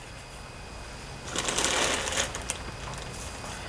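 A brief rustling handling noise, starting about one and a half seconds in and lasting about a second, over a faint steady low hum.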